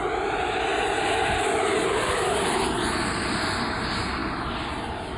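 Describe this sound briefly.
Freewing Avanti RC jet's 80 mm WeMoTec 11-blade electric ducted fan, driven by a brushless motor at full throttle, rushing past at speed.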